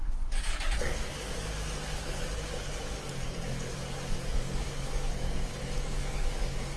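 A motor running steadily, a low hum with hiss over it. It starts about half a second in and cuts off suddenly about six and a half seconds in.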